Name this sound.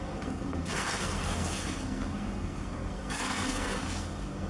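plastic bag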